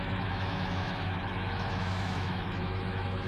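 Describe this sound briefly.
Large farm tractor's diesel engine running steadily, a low, even drone.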